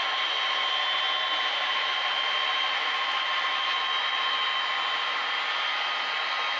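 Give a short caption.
HO scale model diesel locomotives running along the layout track: a steady whir of small motors and wheels on rail.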